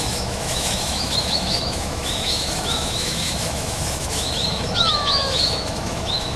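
Small birds calling in quick groups of short, high chirps, with a lower falling whistle about two and a half seconds in and again around four and a half seconds in, over a steady low background hum.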